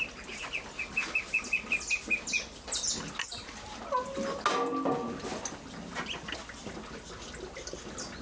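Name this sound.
duckling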